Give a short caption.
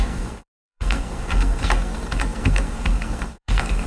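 Computer keyboard keys clicking as menus are stepped through: scattered key presses.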